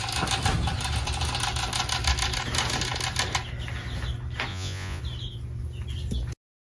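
Rabbit licking the metal sipper tube of a hanging water bottle: a rapid run of small clicks over a low steady hum, cutting off suddenly about six and a half seconds in.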